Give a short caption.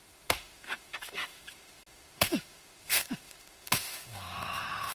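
A knife chopping into the base of a bamboo shoot.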